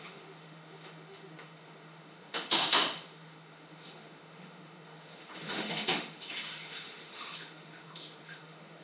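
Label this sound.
sink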